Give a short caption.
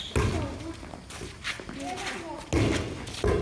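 Players' hands and forearms striking a light air volleyball during a rally.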